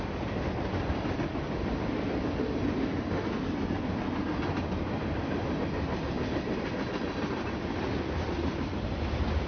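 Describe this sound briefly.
Freight train rolling past at speed: steel wheels running on the rails, a loud steady rumble with rapid clicking.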